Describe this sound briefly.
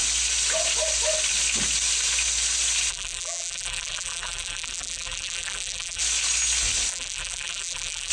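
Battered white oyster mushroom tempura frying in hot oil in a pan: a steady sizzle with small crackles.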